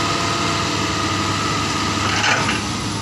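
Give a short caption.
Diesel engines of a Komatsu PC200 excavator and a Canter dump truck running steadily while loading soil.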